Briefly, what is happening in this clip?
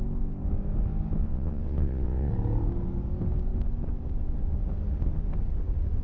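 Chevrolet Camaro engine and road noise heard from inside the cabin at speed.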